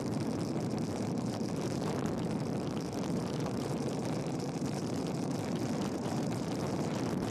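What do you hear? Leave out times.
Loud, steady wind rush buffeting the microphone of a camera riding on a bicycle at descending speed.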